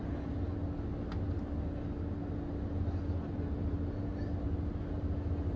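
Volvo B7TL bus's diesel engine running steadily, heard from inside the bus, with a steady whine from its cooling fan held over the low engine drone.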